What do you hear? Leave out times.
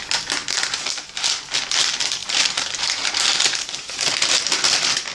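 Crinkling and rustling of an MRE flameless ration heater's plastic sleeve and the food pouch being handled, with dense, irregular crackles.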